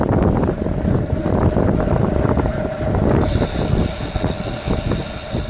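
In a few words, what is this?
bicycle wind noise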